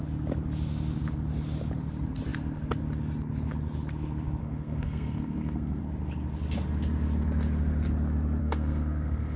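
A steady low engine hum that grows louder about six and a half seconds in, with a few faint clicks over it.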